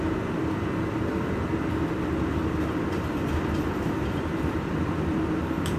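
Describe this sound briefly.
Irizar ie tram battery-electric bus standing still, its on-board systems giving a steady hum.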